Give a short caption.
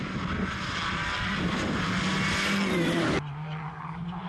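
Rally cars at full speed on a loose gravel and dirt stage: engines revving hard with the pitch rising and falling through gear changes and lifts, and tyres scrabbling on the loose surface.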